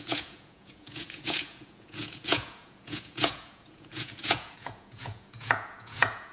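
Chef's knife chopping celery and then a red onion on a wooden cutting board: a steady run of sharp knocks as the blade strikes the board, about two a second.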